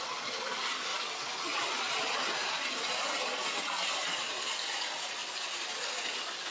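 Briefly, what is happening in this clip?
Artificial waterfall gushing steadily into a pool, with a few louder splashes as polar bears swim and wrestle in the water.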